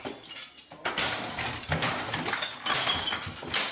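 Things being smashed: a rapid run of loud crashes and bangs, with glass clinking and breaking, as a man beats objects with a long stick.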